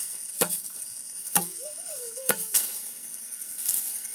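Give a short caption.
A pestle pounding paddy in a stone mortar to husk it.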